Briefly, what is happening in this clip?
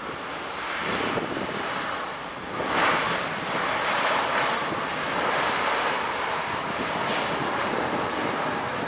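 Boeing 767-300ER's twin jet engines roaring during the landing rollout.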